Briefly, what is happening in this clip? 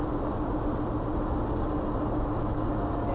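Interior road and engine noise of a car driving at steady speed, a constant low hum and rumble with a steady tone running through it.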